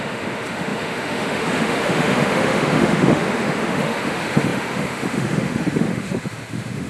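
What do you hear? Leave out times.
Ocean surf washing up a sandy beach.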